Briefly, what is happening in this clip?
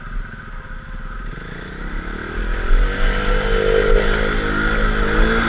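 KTM Duke 390 single-cylinder engine running at low revs as the motorcycle picks through mud.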